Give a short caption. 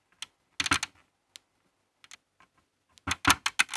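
Hard plastic LEGO Technic parts clicking and snapping as they are pushed onto pins and axles: sharp clicks, single and in short clusters, with silent gaps between.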